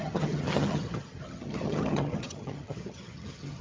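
Rummaging through a bin of mixed secondhand goods: hard and plastic items sliding, scraping and knocking against each other as they are shifted by hand.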